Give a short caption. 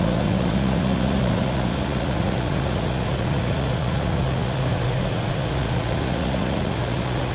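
Cessna 150's four-cylinder Continental O-200 engine and propeller droning steadily in flight, heard from inside the cabin.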